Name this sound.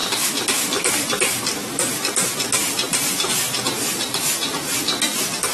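clicks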